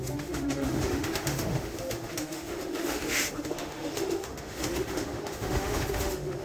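Domestic pigeons cooing, a low continuous murmur.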